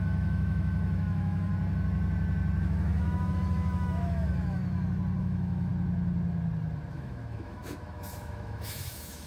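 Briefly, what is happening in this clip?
Sterling medium-duty truck's diesel engine running hard under load while hauling a trailer-borne houseboat up a ramp.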